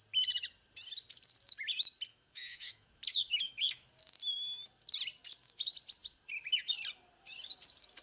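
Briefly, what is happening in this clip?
Oriental magpie-robin singing a long, fast run of varied whistled phrases, chirps and trills, one after another with hardly a pause.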